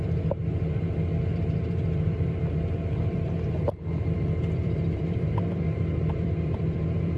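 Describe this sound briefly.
Farm harvest machine's engine and grain unloading auger running at a steady drone while wheat pours into a grain trailer. The low hum holds even throughout, with a few steady whining tones above it.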